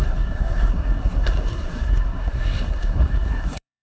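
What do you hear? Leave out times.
Car driving at highway speed, heard from inside the cabin.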